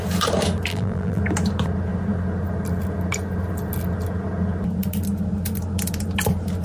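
A few light clicks and taps from handling the containers while chili powder and a dark sauce are poured into a saucepan of oil, over a steady low hum. The clicks come in a short cluster about half a second in and once more near the end.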